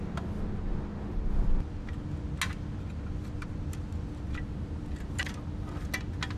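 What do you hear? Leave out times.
Light clacks and metallic clinks of camping gear being handled: a folding slatted table set up and a small gas stove's steel pot supports unfolded. Under the scattered clicks runs a steady low rumble.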